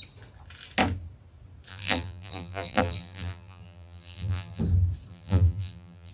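A steady high insect drone, with several irregular knocks and low thumps over it, the heaviest about four and a half to five and a half seconds in.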